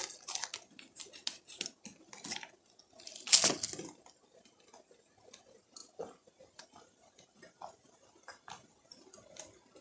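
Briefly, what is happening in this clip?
A person handling a water bottle and drinking from it: a few louder rustling scrapes of handling, small clicks and swallowing sounds.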